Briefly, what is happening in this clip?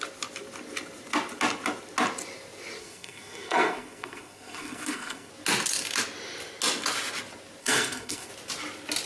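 Small metallic clicks and clinks of a precision screwdriver working the screws of a smartphone's internal frame, with the phone and its metal parts being handled on a hard table. The clicks come irregularly.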